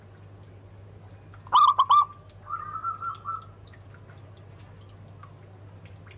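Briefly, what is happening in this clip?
Zebra dove (perkutut) cooing.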